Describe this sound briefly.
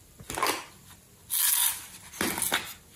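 Hard plastic containers handled over a glass dish: irregular clatters, scrapes and crinkly rustles in separate bursts.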